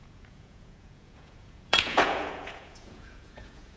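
Snooker shot: the cue tip clicks sharply against the cue ball about two seconds in, then the cue ball clicks against an object ball a fraction of a second later, with a tail that fades over most of a second.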